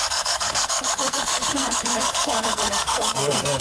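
Spirit box (ghost box) radio sweeping through stations: harsh static chopped about nine times a second, with brief broken snatches of voice-like radio sound from about a second in until near the end.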